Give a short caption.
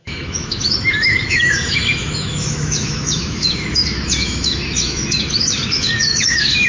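Several small birds chirping and singing in quick, mostly falling notes over a steady low background noise, starting suddenly out of silence.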